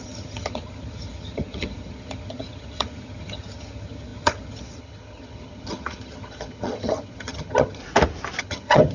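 Scattered clicks and knocks of plastic and metal parts being handled in a car's engine bay. They are sparse at first and come thicker in the second half, with the loudest knock near the end.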